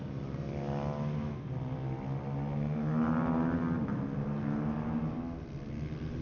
Soundscapes > Other
Supermoto Polish Championship - May 2025 - vol.2 - Racing Circuit "Slomczyn"
bikes, engine, moto, motorbikes, motorcycles, race, racetrack, racing, supermoto, warszawa